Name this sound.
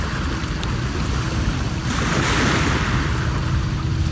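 lake waves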